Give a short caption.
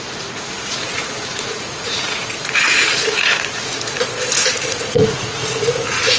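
Handling noises at a leatherworking bench: irregular clicks, taps and rustles of gloved hands working a leather dye bottle and dauber on a veg-tanned leather strap.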